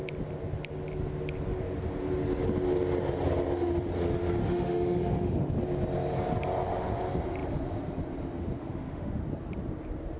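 Street traffic: a motor vehicle engine running steadily close by, with a low rumble and a held drone, loudest midway.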